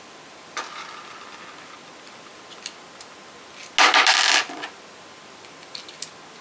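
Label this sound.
metal parts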